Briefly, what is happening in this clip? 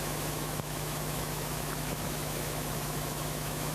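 A steady drone.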